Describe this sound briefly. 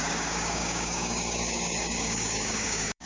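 Tractor-driven wheat thresher running steadily: a loud, even mechanical noise of the tractor engine and the threshing drum at work.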